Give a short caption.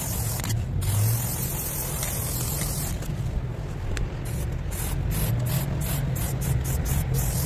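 Aerosol spray-paint can hissing against a wall, the nozzle pressed and released over and over so the hiss comes in short and longer bursts with brief gaps between. A steady low rumble runs underneath.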